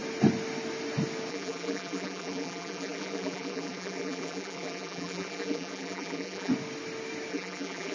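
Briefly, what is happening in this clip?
Steady mechanical hum and hiss of room background noise, with one constant tone running through it. A few dull knocks come through it.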